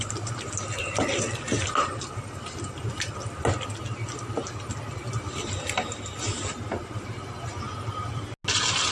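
Ground-meat and tomato-paste sauce being stirred in a frying pan: faint, with scattered light clicks and scrapes of the stirring utensil against the pan. After a short dropout near the end, a steady sizzling hiss comes up.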